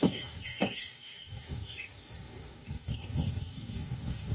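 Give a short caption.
Birds chirping and calling in riverside woods, with a high, quickly repeated chirp. Low rumbles and a few knocks run underneath.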